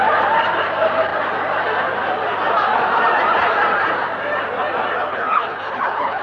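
Studio audience laughter, heard through an old off-air television recording: the laughter breaks out all at once, holds for a few seconds and then slowly dies away.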